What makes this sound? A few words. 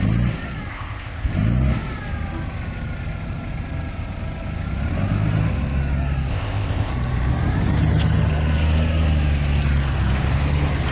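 car engine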